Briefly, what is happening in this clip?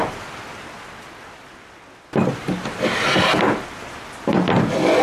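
Wooden hand plane shaving a board in three push strokes. Each stroke opens with a sharp click as the blade bites.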